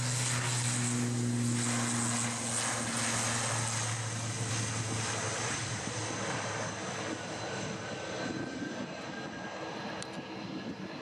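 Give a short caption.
ATR 72-600 twin turboprop engines at takeoff power on the departure roll: a steady low propeller drone over a broad engine roar.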